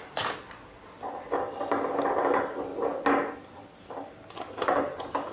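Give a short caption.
Plastic bags crinkling and dry spice flakes pouring into glass jars, with irregular clicks and knocks of jar lids and glass set down on a stone counter.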